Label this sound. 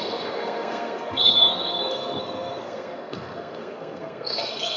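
game horn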